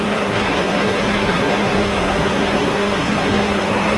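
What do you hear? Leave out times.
A heavy engine running steadily close by: a loud, constant drone with a steady hum.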